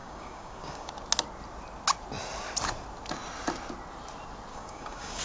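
Utility knife slicing through rubber roofing membrane along the roof edge, with scattered sharp clicks and short scraping strokes over a steady low rumble.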